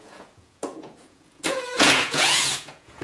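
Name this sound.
impact driver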